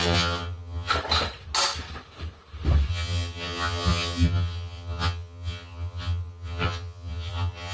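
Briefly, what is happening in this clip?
Handling noise: irregular knocks, bumps and rustles as a phone is moved about and set down.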